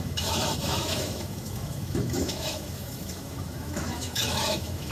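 A metal spatula scraping and stirring a dry mix of coconut powder and powdered sugar in a large metal kadhai, in several uneven strokes, the loudest a little after four seconds in.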